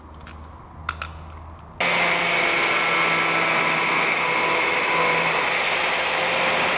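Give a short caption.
Angle grinder cutting a notch through a plastic bumper cover.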